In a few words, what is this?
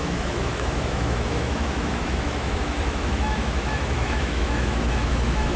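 background noise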